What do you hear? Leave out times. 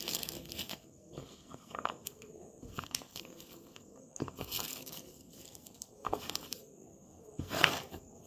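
Cardboard phone box and paper packaging being handled: irregular rustling and crinkling with scattered sharp clicks and knocks as the box is unpacked.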